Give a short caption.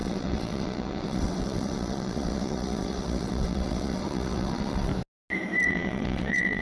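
Cockatiels whistling: bursts of quick, falling whistled notes.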